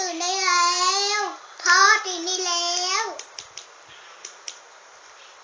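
A young girl singing two long, drawn-out phrases in a high voice, followed by a few faint clicks.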